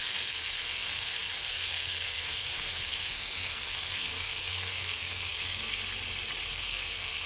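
Milkfish and eggplant frying in hot oil in a pan: a steady, loud sizzle that cuts off suddenly near the end.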